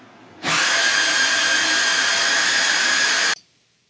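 Small electric food processor motor running for about three seconds with a steady whine while its blade grinds a thick cauliflower, cheese, flour and egg batter; it starts about half a second in and cuts off suddenly near the end.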